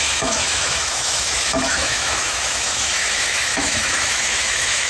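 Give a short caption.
Potato and cauliflower pieces sizzling as they are stir-fried in a pan, with a steady hiss.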